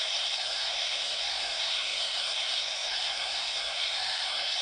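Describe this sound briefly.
Steady hiss of an FM ham radio receiver with its squelch open, tuned to the ISS downlink while the station is not transmitting; it comes in suddenly as the astronaut unkeys.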